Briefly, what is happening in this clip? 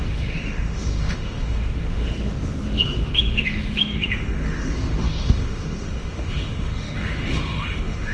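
Several birds chirping and whistling, many short overlapping calls, over a steady low background rumble.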